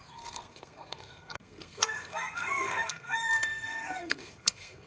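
A rooster crowing once, a single drawn-out call starting about two seconds in and lasting about two seconds.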